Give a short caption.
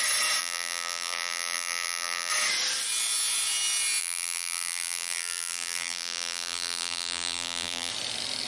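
Angle grinder with a cut-off wheel cutting stainless steel exhaust header tubes.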